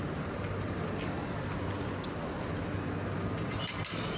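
Steady outdoor background noise with a low hum, and a few short clicks about four seconds in.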